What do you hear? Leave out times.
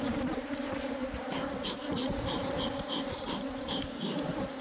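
Africanized honeybees buzzing in a dense, steady hum around an opened hive, a colony stirred up and defensive after the hive was opened.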